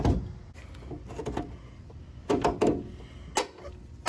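A string of sharp knocks and clunks, three in quick succession around the middle and another near the end, as a new leaf spring and its eyelet bushing and bolt are handled and fitted to the car.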